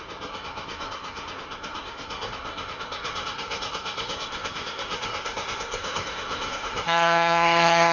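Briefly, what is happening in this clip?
HO scale model trains running: a steady whirring rumble of wheels on track.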